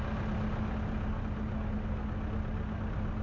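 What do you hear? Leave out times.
1961 Fordson Super Major's 3.6-litre four-cylinder diesel engine idling steadily, with a constant low hum.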